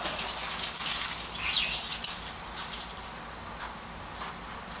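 Water at a kitchen sink splashing and dripping as baking paper is wetted and handled under the tap, with scattered small clicks and splashes.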